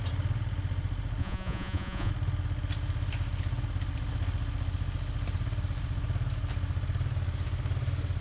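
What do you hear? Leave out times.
Compact excavator's diesel engine running steadily while its steel bucket digs and scrapes through soil and stones.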